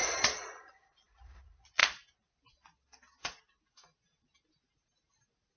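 Tarot cards being slid across a tabletop: a brief rustling brush lasting about a second, then two sharp taps a second and a half apart as the cards are set down, then quiet.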